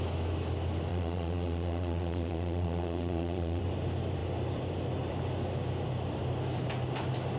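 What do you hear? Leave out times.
Diesel regional train running, heard from inside the carriage: a steady low engine drone over rolling wheel and track noise.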